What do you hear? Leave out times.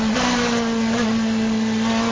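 Osella CN2 sports-prototype's two-litre racing engine running at high revs, heard from on board in the open cockpit.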